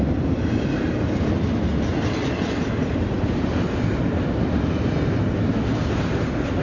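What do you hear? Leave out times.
Union Pacific double-stack intermodal freight train rolling past at speed.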